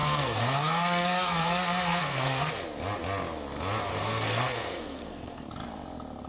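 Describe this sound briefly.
Two-stroke chainsaw cutting through the limbs of a felled tree, its engine revving up under the throttle and dropping back again and again.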